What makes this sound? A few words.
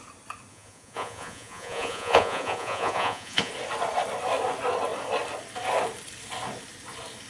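frying pan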